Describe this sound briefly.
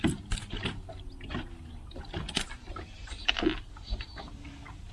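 Water splashing and lapping around a small fishing boat, with irregular knocks and clicks on the hull and deck and a constant low rumble underneath.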